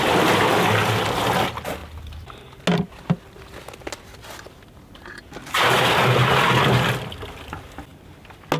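Maple sap poured from a plastic bucket into a plastic drum, splashing in twice for about a second and a half each time, with a couple of short knocks in between.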